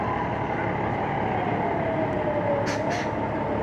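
A large six-wheel tanker truck driving slowly past, its engine and drivetrain running loud and steady, with a whine that slowly falls in pitch and two short sharp sounds about two and a half seconds in.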